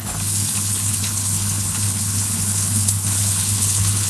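Sliced onion and garlic frying in olive oil in a stainless steel pan: a steady sizzle with small crackles.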